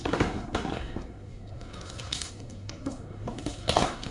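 Kitchen knife cutting into whole garlic bulbs, skin on, on a wooden cutting board: a few irregular knocks of the blade on the board with crunchy cuts through the cloves.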